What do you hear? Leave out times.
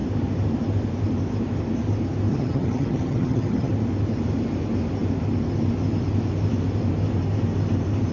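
Tugboat's diesel engines running steadily under load, a deep even drone, while towing a tanker on a taut bow line.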